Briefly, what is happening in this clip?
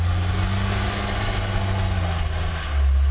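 John Deere wheel loader's diesel engine running under load, its pitch rising and falling as it works.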